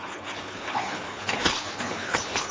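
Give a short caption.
Gluing machine for corrugated cardboard crash-lock-bottom boxes running: a steady mechanical clatter with sharp clacks from its moving parts at irregular intervals, several in quick pairs.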